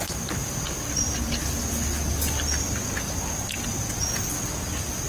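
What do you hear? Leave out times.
Steady high-pitched insect chorus droning throughout, with scattered light clicks and taps of a spoon against a bowl and plate during eating.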